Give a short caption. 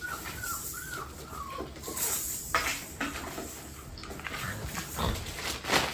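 A litter of bullmastiff puppies playing: paws scrabbling and toys knocking on a hard floor.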